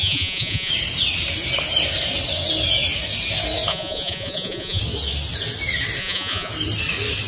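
Forest ambience: insects droning steadily at a high pitch while a bird repeats short falling chirps, over a low rumble.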